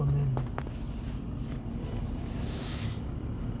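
Steady low rumble of traffic and vehicle engines heard from inside a car's cabin, with a brief hiss about three seconds in.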